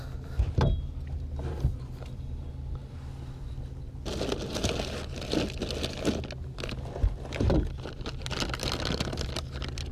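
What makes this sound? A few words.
plastic bag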